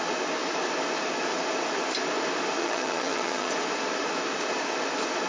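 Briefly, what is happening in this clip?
Steady whooshing hum of a car's heater fan blowing in the cabin.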